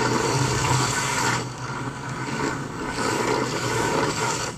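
Handheld battery milk frother whirring as it froths milk, a steady buzzing whir that dips briefly twice and cuts off just before the end, leaving the milk frothy.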